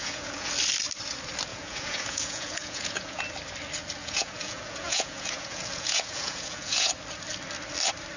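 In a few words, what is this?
knife chopping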